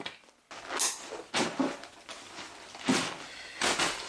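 Handling noises: a series of short knocks and rustles, about five in a few seconds, with no whistle tone among them.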